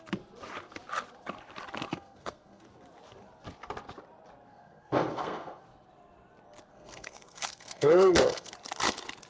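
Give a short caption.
Foil wrappers of 2013 Bowman Chrome baseball card packs being torn open and crinkled by hand, with cards handled and shuffled: a run of short sharp crackles and rustles.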